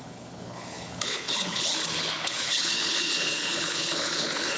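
Power drill running as it bores a hole through the kayak hull for a cable pass-through. It starts about a second in and settles into a steady high whine.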